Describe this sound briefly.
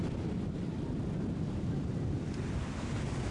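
Surf breaking and washing up the beach under wind buffeting the microphone.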